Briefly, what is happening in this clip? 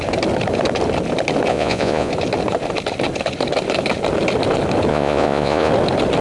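Horses' hoofbeats on a dirt track, heard from a ridden horse, under a continuous loud rumble of movement and air on the camera microphone.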